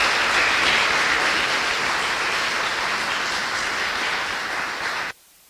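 Audience applauding a speaker who has just finished, a steady spread of hand clapping that stops abruptly a little over five seconds in.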